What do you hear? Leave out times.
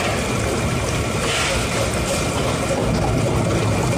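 Water running steadily, with scattered short knocks and clatters throughout.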